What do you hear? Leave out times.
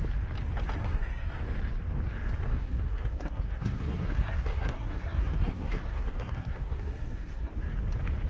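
Heavy wind buffeting on a GoPro microphone on a mountain bike descending a rough enduro trail, with the bike clattering and knocking over rocks and roots.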